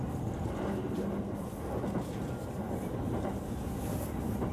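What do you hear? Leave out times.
Sotetsu 10000 series electric commuter train running at speed: a steady rumble of wheels on rail with repeated clicks from rail joints.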